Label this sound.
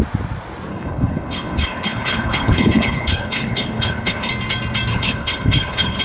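crossing bell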